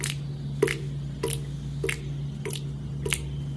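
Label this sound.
dripping water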